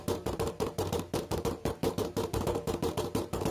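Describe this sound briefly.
Nunchaku drumming.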